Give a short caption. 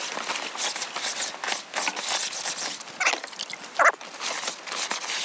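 Stocking-wrapped broom head scrubbing over camper canvas: a rough rubbing swish in repeated short strokes.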